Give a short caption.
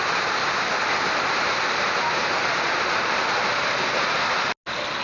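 Waterfalls rushing: a steady, dense hiss of falling water.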